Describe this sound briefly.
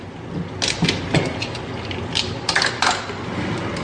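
Kitchen prep at a counter.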